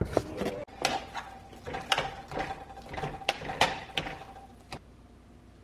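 A door being opened with a few clicks. Then a metal utensil clanks sharply and repeatedly against an enamel pot of mashed potatoes over a steady hum, and both stop about five seconds in.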